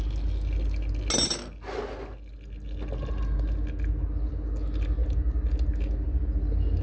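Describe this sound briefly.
Metal clicks and a sharp clank of a wrench working the gear-oil drain bolt on a Yamaha Fascino scooter's transmission, over a steady low hum. Later the bolt is turned out by hand and the old gear oil begins to trickle into a plastic drain container.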